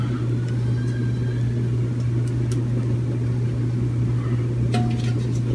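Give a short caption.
Steady low room hum, with a few faint clicks and taps as a metal popcorn tin is turned in the hand.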